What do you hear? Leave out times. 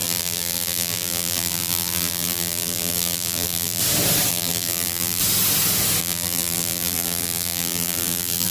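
Carpet-cleaning extraction wand worked in strokes across the carpet: a steady hiss of spray and suction over a low, even machine hum.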